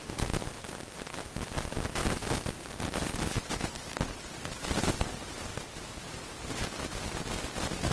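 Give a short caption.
Fireworks going off.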